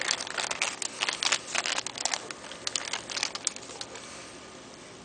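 Clear plastic wrapping crinkling as a phone is handled and pulled out of it, with dense irregular crackles that die away about four seconds in.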